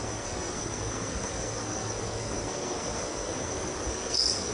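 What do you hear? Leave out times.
Crickets trilling steadily in one even high tone, over a soft low rush of background noise.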